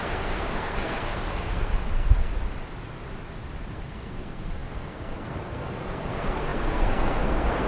Taitung City, Taiwan - Sound of the waves
At the beach, Sound of the waves, Zoom H6 M/S, Rode NT4
Taitung City, Taitung County, Taiwan